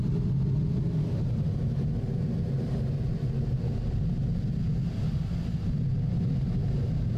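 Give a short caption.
Steady, deep rush of airflow inside a glider's cockpit in flight.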